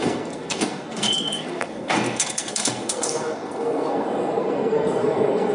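Subway turnstile clunking as it turns at the start, followed by a quick run of sharp metallic clicks, then a steady hum that cuts off near the end.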